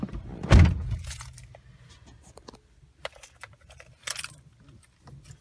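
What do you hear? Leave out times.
A car door slams shut amid keys and handling noise.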